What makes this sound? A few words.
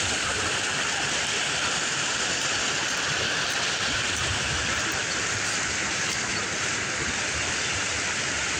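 floodwater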